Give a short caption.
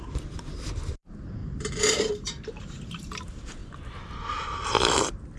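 A person sipping and slurping from a ceramic mug.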